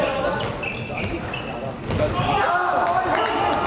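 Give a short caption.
Handball being played in a sports hall: players' voices shouting over short, high squeaks of shoes on the hall floor and the thud of the ball bouncing, all with hall echo.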